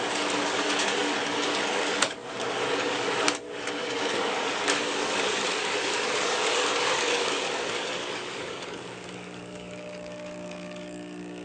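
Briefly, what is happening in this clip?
N gauge model diesel locomotive running along the track with its cars, its small motor and gears whirring steadily, broken by a few sharp clicks.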